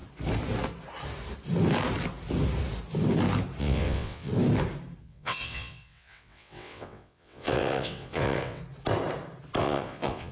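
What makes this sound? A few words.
carpet tools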